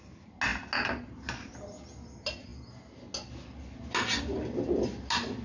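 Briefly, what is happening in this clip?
Stainless steel kitchen tins and their lids being handled.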